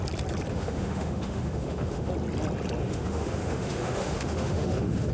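Wind on the microphone and choppy sea water: a steady low rumble with faint scattered splashing ticks.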